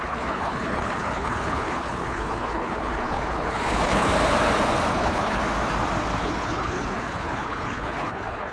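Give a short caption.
Jet airliner passing.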